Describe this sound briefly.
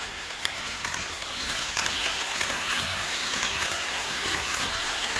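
HO scale model trains running on a plastic-track viaduct, making a dense, rain-like hiss of wheels and motors.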